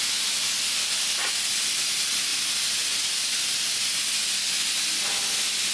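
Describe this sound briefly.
CNC plasma cutting machine's torch hissing.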